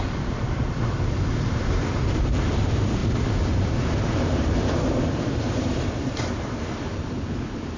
Whitby, UK - high tide ... two hours after ...
high tide ... two hours after ... lavaliers clipped to sandwich box ...